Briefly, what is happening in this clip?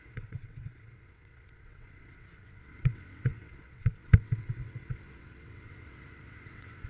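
Snowmobile riding along a snowy trail: a steady engine drone, broken by irregular sharp knocks and clatters as the sled jolts over bumps.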